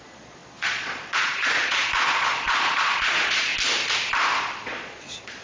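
A run of about eight sharp smacks, roughly two a second, each ringing briefly in the room, then fading out near the end.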